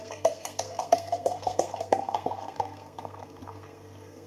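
Stout glugging out of a glass bottle into a glass: a rapid run of gurgling glugs that thins out about three seconds in.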